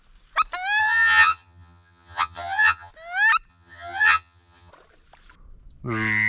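A series of duck quacks: one longer call just after the start, four short quacks between about two and four and a half seconds in, and a loud, buzzy, drawn-out call near the end.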